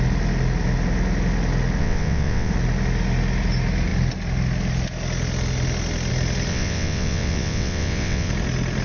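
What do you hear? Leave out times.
Small diesel engine of a trailer's refrigeration unit, fitted with a Zexel injection pump, running steadily at an even speed.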